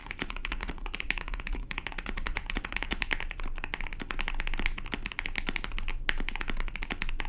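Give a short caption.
Fast, continuous typing on a TOFU65 mechanical keyboard with Alpaca V2 linear switches, PC plate and PBT keycaps: a dense stream of key clacks, broken only by a few brief pauses.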